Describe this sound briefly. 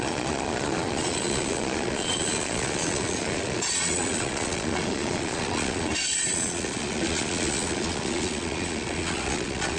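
Freight train's tank cars and covered hoppers rolling past, a steady rumble of steel wheels on rail with a faint squeal.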